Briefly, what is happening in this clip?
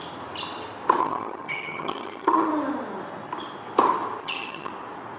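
Tennis balls struck by racquets in rallies on a hard court.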